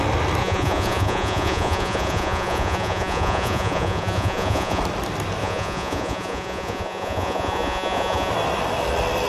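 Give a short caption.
Passenger train rolling past on rails.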